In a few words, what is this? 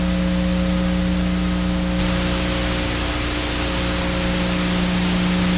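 mains hum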